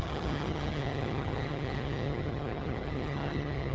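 Passenger train running, heard from an open coach window: a steady low rumble of wheels on the rails with a hiss of rushing noise over it.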